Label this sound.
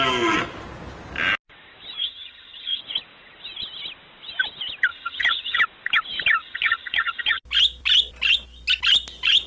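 deer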